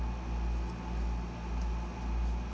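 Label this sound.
air conditioner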